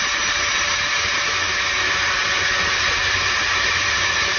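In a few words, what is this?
angle grinder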